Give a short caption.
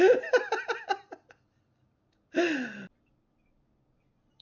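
A man laughing. A couple of short breaths come first.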